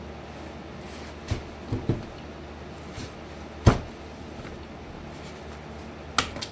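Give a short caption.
Knocks and clanks of metal tools and pump parts handled on a workbench.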